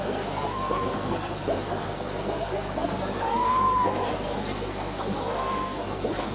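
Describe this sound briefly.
Water of a hot-spring pool trickling and lapping, with many small splashes.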